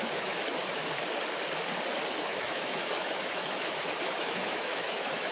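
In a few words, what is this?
stream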